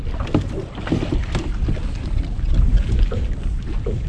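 Low wind rumble on the microphone, with scattered light knocks and rustles of handling.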